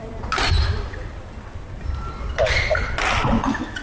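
Badminton rally: sharp racket hits on the shuttlecock, one about half a second in and two more about half a second apart past the middle.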